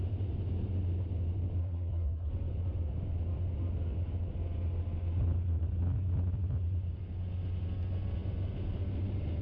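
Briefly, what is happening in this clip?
Spec Miata race car's four-cylinder engine running hard under racing load, heard from an onboard camera along with wind and road noise.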